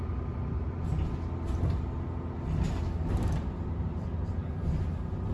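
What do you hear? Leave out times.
Interior of a Dennis Trident double-decker bus on the move: the diesel engine and driveline run steadily under the floor, with occasional sharp knocks and rattles from the body and fittings.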